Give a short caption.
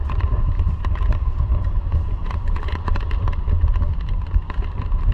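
Outboard motor running at speed on a small boat pounding through rough sea, with heavy wind buffeting the microphone and spray and waves splashing against the hull. A steady whine sits over the rumble of the wind.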